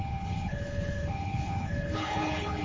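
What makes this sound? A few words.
crossing alarm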